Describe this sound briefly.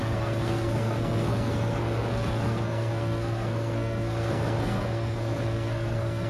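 Heavy wind noise buffeting the camera microphone over a Suzuki Hayabusa's inline-four engine running steadily at cruising speed.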